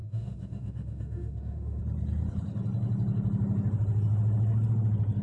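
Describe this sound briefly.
1976 Chevrolet Impala's engine heard from inside the cabin while driving.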